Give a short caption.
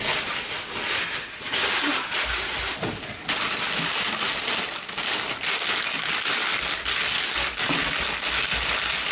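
A plastic bag crinkling and rustling up close as greens for guinea pigs are taken out of it.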